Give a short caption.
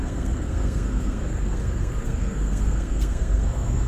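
Outdoor ambience: insects trilling in one steady, even high band over a constant low rumble.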